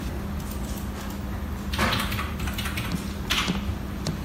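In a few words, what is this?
finger taps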